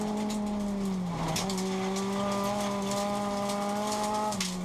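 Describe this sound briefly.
Rally car engine heard from inside the cabin, running at high revs over a steady hiss of tyres on gravel. Its pitch holds high.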